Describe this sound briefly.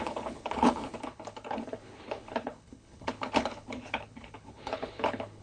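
Irregular plastic clicks, knocks and rustling as a double socket faceplate with its wired lever connectors is handled at a dry-lining back box, the cables shifting behind it as it is eased out and pushed back in.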